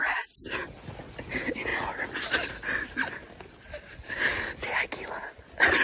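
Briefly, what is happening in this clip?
People whispering in short, breathy bursts.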